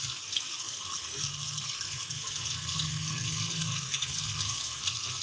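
Besan-battered green chillies deep-frying in hot oil: a steady sizzle with many small crackles.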